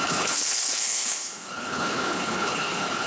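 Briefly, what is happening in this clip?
MIG welder laying short stitch beads on a steel frame rail's cap-off plate.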